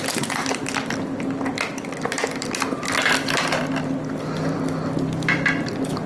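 Close-up eating sounds: soft cake being eaten, forks and spoons clicking on plates, and the crackle of a thin clear plastic pastry cup being handled, densest about halfway through. A steady low hum runs underneath.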